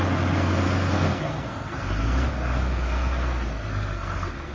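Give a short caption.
Michigan wheel loader's diesel engine running as the machine works in mud.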